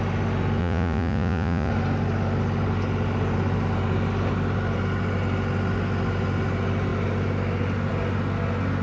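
John Deere tractor's diesel engine running steadily, heard from the operator's seat.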